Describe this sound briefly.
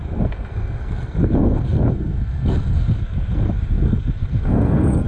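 Road vehicle on the move.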